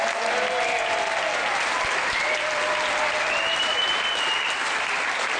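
Audience applauding steadily after the end of a speech.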